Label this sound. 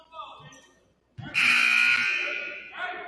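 scoreboard horn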